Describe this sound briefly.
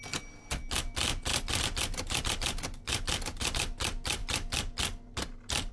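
IBM Selectric electric typewriter being typed on quickly: rapid, loud clattering strikes of its golf-ball type element come in bursts with short pauses, over the steady hum of its running motor.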